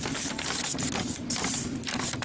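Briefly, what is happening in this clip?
Paper instruction sheet being unfolded and handled, with a dense run of irregular crackles and rustles.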